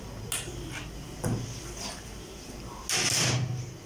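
Stiff cardboard pattern piece lifted off the fabric and set down on the cutting table: a light tap about half a second in, then a short scraping rustle about three seconds in.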